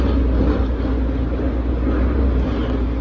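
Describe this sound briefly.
Cat purring steadily while being stroked on the cheek: a continuous low rumble, the sign of a contented cat.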